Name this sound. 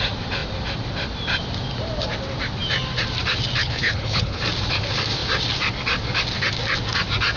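dog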